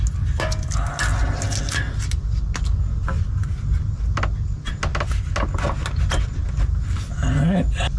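Scattered clicks and light knocks as a rubber radiator hose with a metal hose clamp is handled and worked onto the new radiator's outlet, over a low background rumble.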